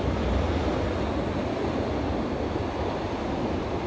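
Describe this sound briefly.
Berlin U-Bahn train pulling out of an underground station and running off into the tunnel.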